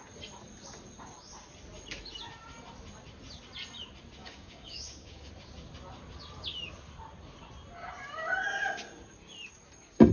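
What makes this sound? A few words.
pouring rice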